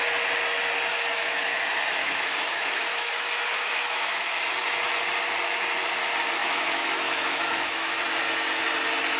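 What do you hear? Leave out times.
Electric drill rigged in a drill stand as a homemade drum sander, running steadily while the edge of a board is sanded on the spinning sanding drum: a steady motor whine under a dense, even rasp of sanding.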